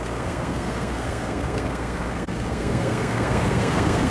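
Water rushing and splashing along the hull of a moving canal boat, with wind buffeting the microphone. It drops out for an instant about halfway through and comes back a little louder.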